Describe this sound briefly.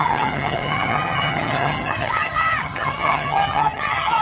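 Spectators shouting and cheering on relay runners, many voices overlapping.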